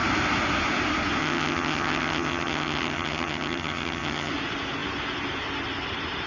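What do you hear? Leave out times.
Boeing 747-400 freighter's jet engines running steadily through touchdown and rollout on the runway, a loud roar that slowly fades.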